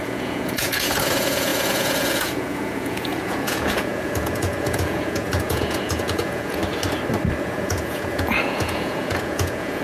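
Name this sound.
computer keyboard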